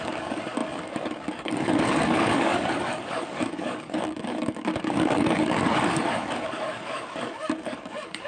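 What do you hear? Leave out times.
Fingers rubbing and squeezing a latex balloon, a fast run of squeaky, crackly rubbing noises.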